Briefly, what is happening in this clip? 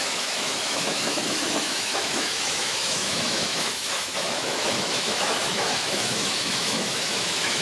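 Pressure-washer wand spraying high-pressure water over a car's bodywork: a steady hiss.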